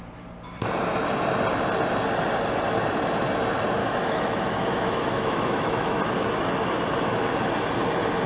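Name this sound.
propane torch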